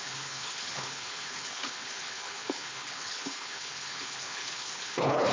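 Chicken karahi sizzling steadily in a pan on the hob, with a few faint pops. About five seconds in, a brief loud rustling noise.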